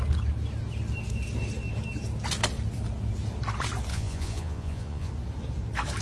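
Small stream trickling over rocks, with a few short splashy clicks, two of them close together about two and a half seconds in, as a tiger's paws step in the shallow water.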